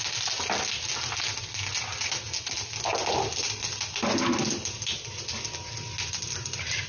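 Panch phoron seeds sizzling in hot oil in a kadhai, with a quick, irregular crackle of pops as the seeds splutter.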